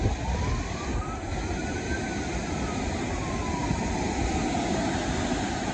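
Hurricane wind and rain, a steady rush with a gust buffeting the microphone right at the start. A thin whistling tone glides up and back down once over about five seconds.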